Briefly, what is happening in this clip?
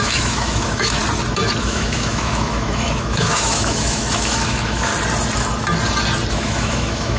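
Tongs tossing spaghetti in a creamy tomato sauce in a pot: wet stirring with a few knocks of the tongs against the pot, over the steady sizzle of the sauce simmering.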